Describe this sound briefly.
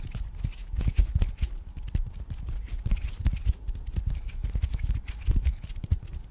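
Close-miked ASMR hand sounds: fingers rubbing and pinching together and hands moving right at the microphone, making a dense, irregular run of small clicks and soft low thumps.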